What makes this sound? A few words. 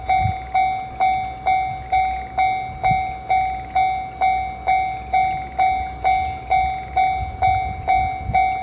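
crossing bell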